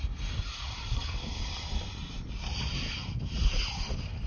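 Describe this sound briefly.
Hand trowel scraping and smoothing mortar over wire mesh on a roof, in repeated rasping strokes with short pauses between them.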